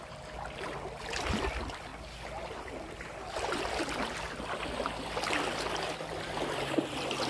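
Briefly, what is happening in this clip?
Small waves lapping and splashing in shallow lake water.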